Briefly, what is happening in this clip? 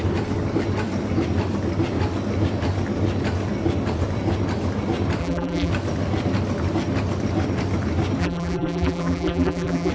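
Several Jain high-speed paper cup forming machines running together: a steady, dense mechanical clatter of many fast clicks and knocks from their rotary turrets.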